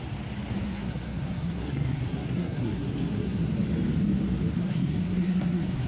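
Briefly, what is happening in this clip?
A steady low rumble of road traffic, with the deep drone of a Lockheed C-130 Hercules four-engine turboprop passing overhead.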